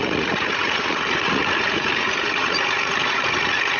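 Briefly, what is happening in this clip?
1941 Caterpillar D2 crawler tractor's four-cylinder D3400 diesel engine running steadily under load as it pulls a two-bottom moldboard plow.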